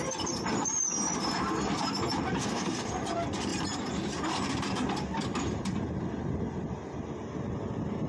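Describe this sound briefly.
Tracked excavator running as it is driven off a trailer truck, its engine, tracks and machinery clattering and squealing.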